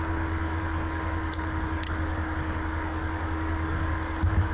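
Steady microphone hiss and electrical hum, with a few faint mouse clicks about one and a half to two seconds in and two short low knocks near the end.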